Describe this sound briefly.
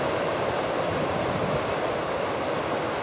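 Ocean surf breaking and washing up a beach.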